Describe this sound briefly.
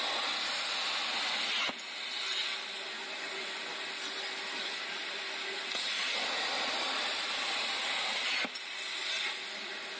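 CNC plasma cutter's arc hissing continuously as the torch cuts 0.6 mm metal sheet.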